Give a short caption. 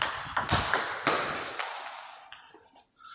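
Table tennis rally: the ball cracking off the bats and clicking on the table in quick alternation during a topspin-against-topspin exchange.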